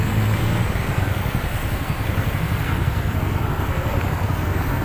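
Motorcycle engine running at a steady pitch over a constant rush of wind and road noise.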